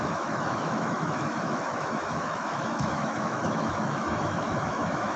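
Steady, hiss-like background noise with no speech, broken by two faint clicks a little past the middle.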